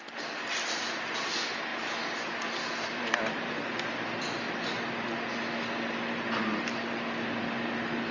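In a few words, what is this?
plastic bag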